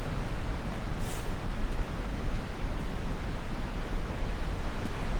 Willow River State Park - New Dam - Walking to Willow River Dam
Walking from the parking lot to the top of the New Willow River Dam and then walking down to the river
23 March 2022, 12:27